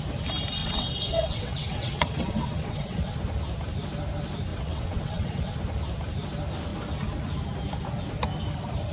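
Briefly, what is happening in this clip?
Outdoor ambience.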